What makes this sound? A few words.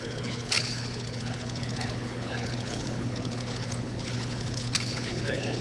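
drill rifle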